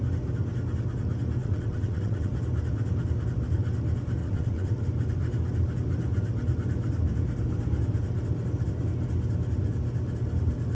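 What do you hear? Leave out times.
Pencil scratching on paper in quick back-and-forth strokes as a drawing is coloured in, over a steady low hum.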